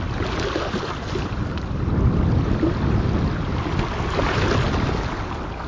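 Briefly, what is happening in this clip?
Small sea waves breaking on a pebble beach and washing over the stones.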